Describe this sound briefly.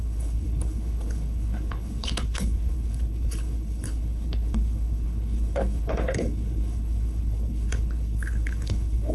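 Hands handling plastic toy cases and slime.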